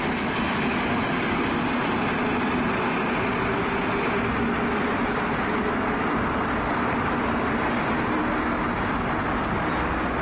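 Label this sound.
metro train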